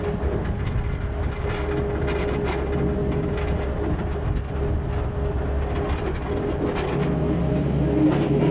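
Kubota skid steer loader's diesel engine running steadily under way, with the pallet forks and frame rattling over rough ground. It cuts off suddenly near the end.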